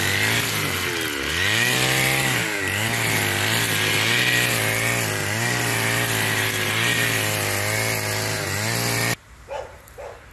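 Stihl FS550 two-stroke brushcutter running at high revs, its trimmer line thrashing through dense grass and brambles; the engine note sags and recovers several times as the line meets heavier growth. The sound cuts off abruptly about nine seconds in, leaving a few faint short sounds.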